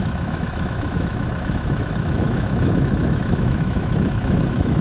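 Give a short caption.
Kubota M6040SU tractor's diesel engine idling steadily.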